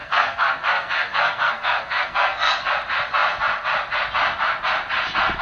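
Märklin 39243 HO model steam locomotive's sound decoder playing steam chuffs through its small onboard speaker while the engine runs. The chuffs come in an even rhythm of about four a second.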